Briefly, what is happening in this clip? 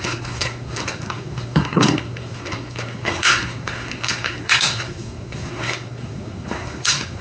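Small plastic hardware packets of screws and an Allen key being handled and opened by hand: irregular crinkling and rustling with sharp clicks, a few of them louder snaps.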